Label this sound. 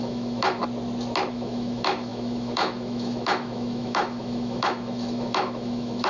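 clicks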